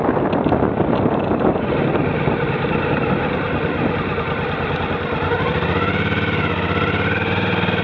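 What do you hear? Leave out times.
Motorcycle on the move recorded by a camera mounted on the bike: a heavy rush of wind over the microphone.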